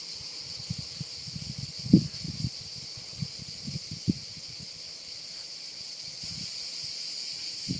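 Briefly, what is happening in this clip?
Steady chorus of cicadas, one even high-pitched buzz.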